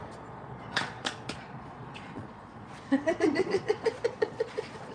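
Three sharp hand slaps in quick succession, the beat of a rock-paper-scissors count, then a burst of laughter in quick rhythmic pulses, about six a second, trailing off.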